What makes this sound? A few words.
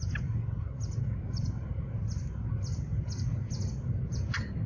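chirping animal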